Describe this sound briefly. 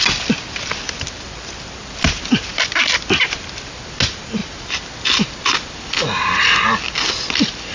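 Machete chopping into bamboo shoots at the base: a series of sharp, separate strikes at uneven intervals.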